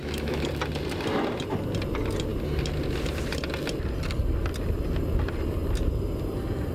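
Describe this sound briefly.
Portable cassette gas stove burning under a foil pot of simmering udon: a steady low rumble with scattered light clicks and crackles.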